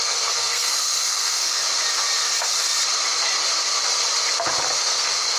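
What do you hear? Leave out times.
Sawmill band saw running, its blade cutting lengthwise through timber as a slab is fed through: a loud, steady hiss and whine, with a few faint knocks of wood.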